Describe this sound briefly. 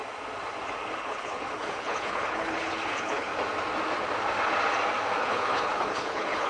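Okuizumo Orochi tourist train, hauled by a DE15 diesel locomotive, passing at a distance.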